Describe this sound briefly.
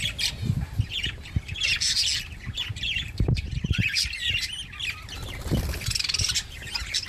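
Budgerigars chattering and warbling.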